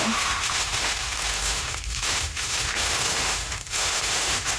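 Plastic mailer bag and bubble wrap crinkling and rustling in irregular bursts as hands pull the package open.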